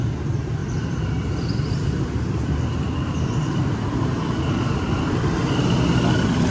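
Steady low hum of motor traffic that grows a little louder toward the end, with faint high thin tones and chirps over it.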